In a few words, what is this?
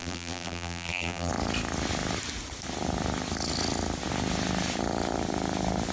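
cat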